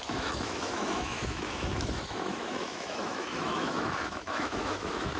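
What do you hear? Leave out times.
Wind buffeting the microphone: a gusty rush with low rumbling that rises and falls throughout.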